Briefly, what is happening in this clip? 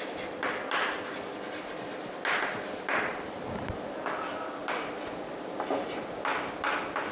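Chalk drawing and writing on a chalkboard: faint, short scratching strokes and taps, about a dozen spread irregularly.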